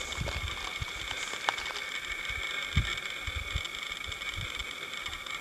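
Wind buffeting the microphone in irregular low gusts, over a steady high-pitched drone.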